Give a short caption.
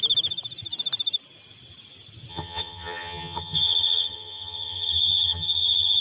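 A cricket trilling, a high, fast-pulsing call in two long bursts, with a few faint knocks between them.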